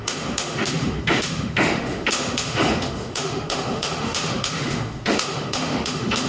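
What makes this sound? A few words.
hammer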